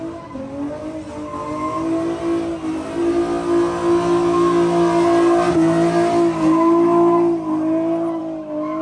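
A car engine held at high revs with tyres squealing and skidding, as in a drift or donut. The engine note wavers slightly, swells to its loudest about five and a half to seven and a half seconds in, then eases off.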